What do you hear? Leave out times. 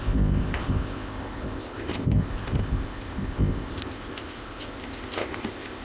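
Natural roof slates being cut and trimmed by hand with a slater's hammer (zax): scattered sharp taps and knocks over a steady outdoor rumble.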